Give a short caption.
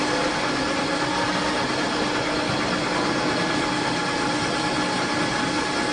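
Metal lathe running steadily with its chuck spinning a steel bar: an even machine hum with several steady tones from the spindle and gearbox, with no cutting heard.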